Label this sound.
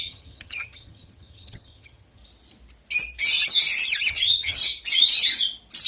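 lovebird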